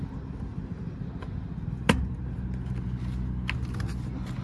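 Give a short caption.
Clinks, knocks and rattles of a chainsaw and hand tools being handled on a worktable as the saw is taken apart, with its chain off.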